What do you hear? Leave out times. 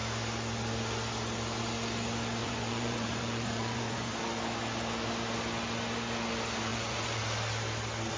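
Tile-and-grout cleaning machine running with its rotary spinner tool on a ceramic tile floor: a steady rush of spray and vacuum extraction over a low motor hum.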